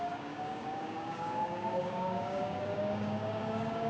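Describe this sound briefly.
JR West 207 series electric train's inverter and traction motors whining as the train pulls away and gains speed: several tones rising steadily in pitch together, over the rumble of the carriage, heard from inside the car.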